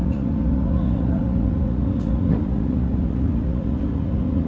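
Steady running noise inside a Doha Metro train carriage: a low rumble with a constant electric hum, and a faint click about two and a half seconds in.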